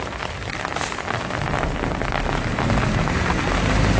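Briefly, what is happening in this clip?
Steady rain pattering, with many small drop ticks.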